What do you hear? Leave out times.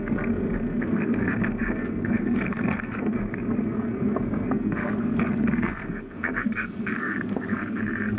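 Steady rolling noise of a moving bicycle.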